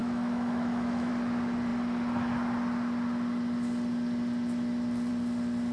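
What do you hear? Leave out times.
A steady low humming tone throughout. Beneath it is the faint, even hiss of a DHC2000 oxy-acetylene welding torch flame, which swells softly a few times as a thin steel sheet is gas-welded with filler rod.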